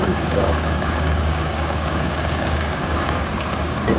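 Sauced porterhouse steaks sizzling over a charcoal grill: a steady hiss with faint crackles, under a low steady rumble.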